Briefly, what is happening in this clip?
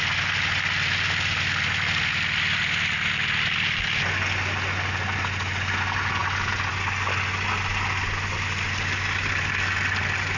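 Sand-and-water slurry gushing from a discharge pipe and splashing onto the mud of a backfilled pit, over the steady hum of the pump engine.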